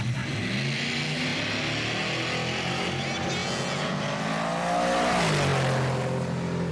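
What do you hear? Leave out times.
Drag-racing cars, a 1955 Chevrolet Bel Air among them, launching at full throttle down the quarter mile.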